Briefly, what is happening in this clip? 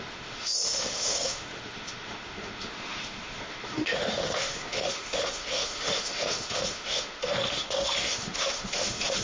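Matta rice dry-roasting in a metal pan over a wood fire, stirred with a wooden spatula.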